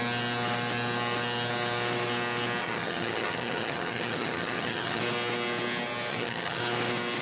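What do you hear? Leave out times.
Baku BK-9050 ultrasonic cleaner running with a phone motherboard in its water tank: a steady electric hum and buzz with a faint hiss above it, unchanging throughout.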